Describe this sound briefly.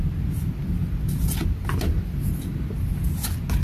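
Magic: The Gathering trading cards being slid one at a time off a hand-held stack.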